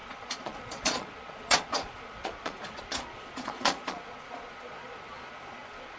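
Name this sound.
clicks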